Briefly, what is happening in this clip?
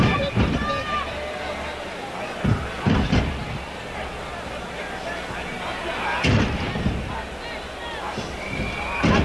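Sharp, heavy thuds of a pro-wrestling bout: blows landing and bodies hitting the ring canvas. There are a few early on.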